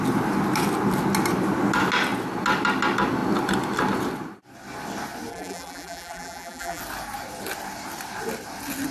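Metal tongs clicking and tapping against a ceramic plate as fried breaded chicken fingers are set down, over a steady background hum. After a brief drop-out about four seconds in, faint crackles of the crispy crumb coating being handled.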